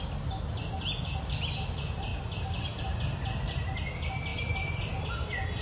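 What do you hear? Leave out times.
Outdoor ambience of birds and insects: long runs of rapid, evenly repeated chirps come and go, with a few short rising whistles, over a steady low rumble.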